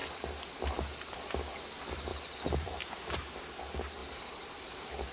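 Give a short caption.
Crickets or similar night insects chirring in one steady, unbroken high-pitched drone, with soft irregular footsteps of people walking on a paved path.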